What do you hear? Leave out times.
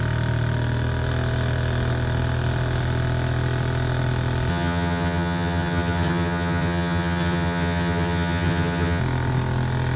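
1928 Elto Speedster 7 hp two-stroke outboard motor running steadily at speed, pushing a small aluminium boat, on its freshly rebuilt ignition system.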